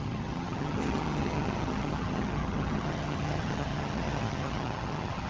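Low, steady engine rumble of a passing vehicle, building over about the first second and easing slightly near the end.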